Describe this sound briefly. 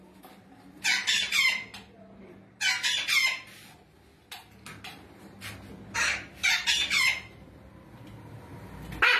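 Blue-and-gold macaws squawking.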